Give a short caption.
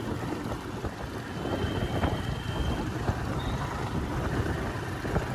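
Wind buffeting the microphone on a moving TVS motorcycle, a loud, unsteady rush, with the bike's engine running beneath it.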